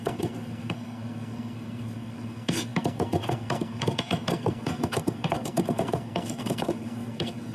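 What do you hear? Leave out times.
Large knife chopping fresh cilantro on a cutting board.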